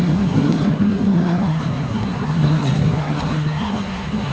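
Truck engine idling steadily, with a few short high bird chirps over it.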